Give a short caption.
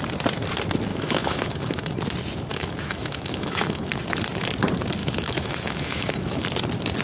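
Campfire of dry deadwood sticks crackling and popping, with many sharp irregular snaps over a steady hiss of burning.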